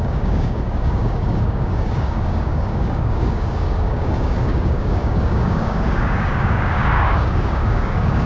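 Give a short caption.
Steady road and wind noise from a car driving along.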